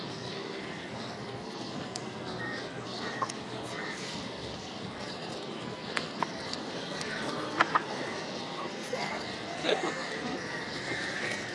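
Steady outdoor background hiss with faint, scattered short bird chirps.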